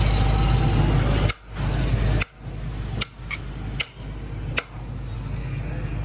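A steel serving spoon knocks against a large metal biryani pot about six times as rice is scooped out. Under it runs a steady low hum of street background.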